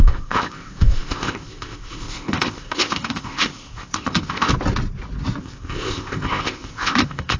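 Wiring and plastic dash parts rustling and scraping, with irregular sharp clicks, as a wire is fished through an opened dashboard.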